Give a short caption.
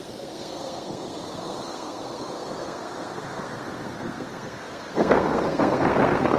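Atlantic surf breaking and washing up a sandy beach, a steady rush of water.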